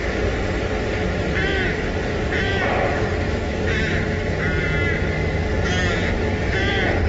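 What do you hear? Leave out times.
Crows cawing repeatedly: short harsh calls, often two or three in quick succession, over a low steady engine hum.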